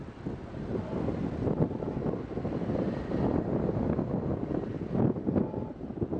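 Wind buffeting the microphone of a handheld camera carried on a moving bicycle: an uneven rush of noise that rises and falls.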